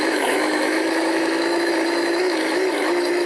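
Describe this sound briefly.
Simulated V8 engine sound from a radio-controlled Tamiya M1025 Humvee's sound unit, mostly idling steadily with small rises in pitch now and then as throttle is given. It sounds thin, with no deep bass.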